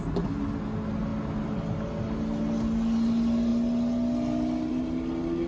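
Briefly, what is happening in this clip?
Lamborghini supercar engines, among them an Aventador SV's V12, revving and accelerating on a freeway, heard from inside a car: the engine notes climb and drop repeatedly through the gears, with a few sharp cracks along the way.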